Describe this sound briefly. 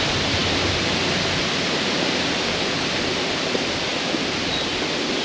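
Steady rushing hiss of outdoor ambience.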